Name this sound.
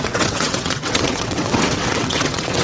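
plastic bag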